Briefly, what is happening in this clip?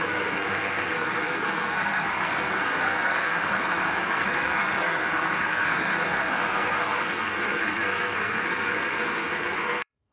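Motor-driven fruit juice extractor running steadily while watermelon pieces are fed in and crushed, with a loud, even mechanical noise.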